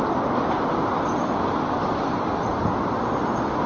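Steady rumble of a Class 333 electric multiple unit running away along the track, with faint broken high chirping above it.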